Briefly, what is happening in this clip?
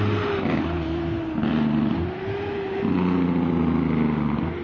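Heavy diesel truck engine working hard, loud and close, its revs climbing and falling back several times.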